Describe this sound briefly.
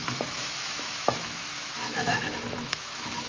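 Sliced vegetables sizzling in a hot nonstick wok as a spatula stirs and tosses them.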